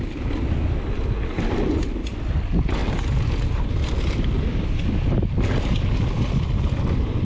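Wind buffeting the microphone over the rumble of mountain-bike tyres on a gravel trail, with frequent rattles and clacks as the bike rides over bumps.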